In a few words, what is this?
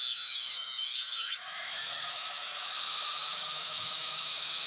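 grinder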